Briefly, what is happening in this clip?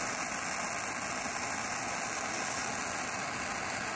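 Handheld propane torch burning with a steady, even hiss, its flame heating a copper tube joint for soldering a break.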